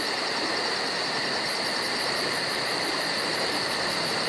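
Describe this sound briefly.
Steady insect chorus: a high, even chirring with a fast regular pulse.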